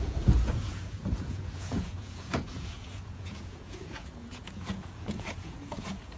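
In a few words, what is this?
pigeon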